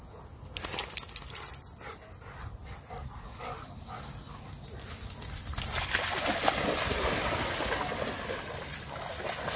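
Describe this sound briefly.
Two dogs running and splashing through shallow floodwater.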